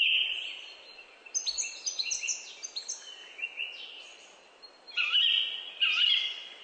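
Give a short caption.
Songbirds singing in a forest: runs of short, clear, downward-sliding notes, three to six in quick succession, repeated after short pauses, with higher, thinner notes joining in a couple of times.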